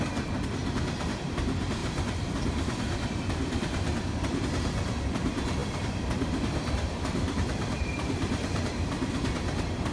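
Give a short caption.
Coal train of steel hopper cars rolling past on the near track: the wheels run on the rails with a steady, unbroken rumble and rattle.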